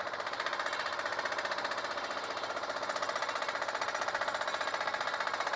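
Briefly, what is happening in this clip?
Remote-controlled jackhammer pounding reinforced concrete in rapid, continuous blows.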